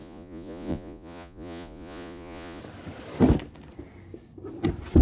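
Cardboard boxes being handled, one slid out of the other: steady rubbing and scraping of cardboard, with two dull thumps about three and a half seconds in and near the end, the second the louder.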